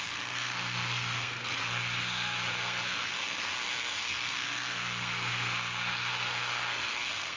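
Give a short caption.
Handheld cordless electric scissors running and snipping through cloth.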